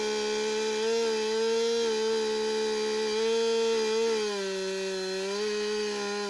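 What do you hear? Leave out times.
Husqvarna 359 two-stroke chainsaw running at high revs while cutting through a log.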